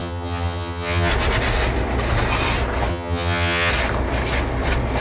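Soft, irregular rubbing and rustling of hands handling a paper tissue.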